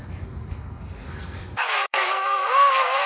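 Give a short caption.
Oxy-acetylene torch flame hissing steadily on copper tubing as it heats a brazed joint for unbrazing.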